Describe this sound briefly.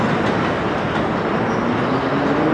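R160 subway train pulling out of an elevated station, its cars rolling past with clickety-clack over the rail joints and a high steady whine that steps up in pitch.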